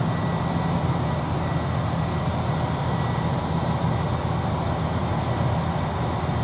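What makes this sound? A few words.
vehicle noise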